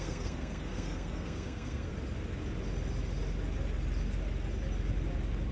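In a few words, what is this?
traffic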